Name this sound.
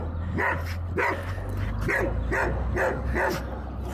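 dog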